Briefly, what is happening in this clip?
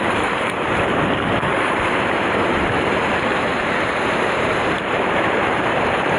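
Sea surf washing over rocks, a steady rushing wash, with wind buffeting the microphone.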